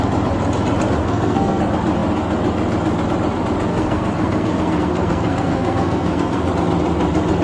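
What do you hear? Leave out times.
Honda NSR two-stroke engine idling steadily, with no revving.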